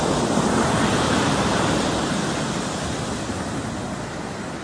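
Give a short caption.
Ocean surf breaking on a sandy beach: several waves crash in turn, each a rush of foam that swells and fades as it washes up the sand.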